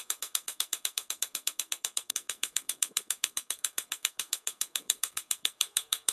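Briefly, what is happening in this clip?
Sharp metal-on-metal clicks and taps on the clamped steel body of a dovetail infill plane. First come scattered single knocks.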